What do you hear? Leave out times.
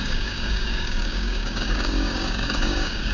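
Dirt bike engine running under varying throttle while riding a trail.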